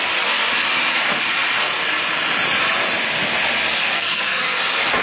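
Subaru Impreza WRC rally car's turbocharged flat-four engine running, heard from inside the cockpit as a steady, hissing din, with a sharp knock about a second in and another near the end.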